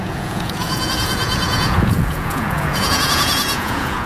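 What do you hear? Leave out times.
Goat kids bleating faintly under a steady rustling noise as a hand strokes a goat's head.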